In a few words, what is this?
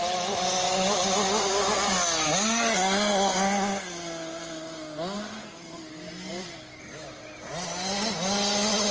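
dirt bike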